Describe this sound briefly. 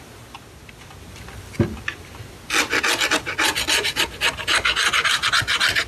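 A flat metal blade scraping dry, brittle old hide glue off old wood in quick, rapid strokes.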